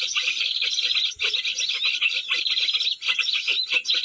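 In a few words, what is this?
birds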